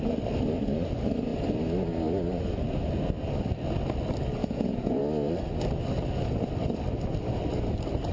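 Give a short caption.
Enduro dirt bike engine running hard under the rider, revving up and down over rough ground, recorded close from the rider's helmet.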